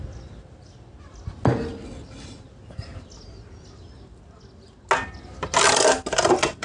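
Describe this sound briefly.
Heavy knife chopping chicken on a wooden stump block.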